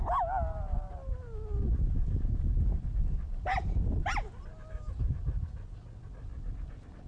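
Dog barking and calling close to a harness-mounted camera. Two sharp barks are followed by a long howl-like call that falls in pitch for over a second, and two more sharp barks come about three and a half seconds in. Under them runs a steady low rumble of movement and wind on the microphone.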